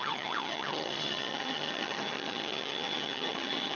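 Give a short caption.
A procession of motorcycles riding past, engines running and being revved up and down.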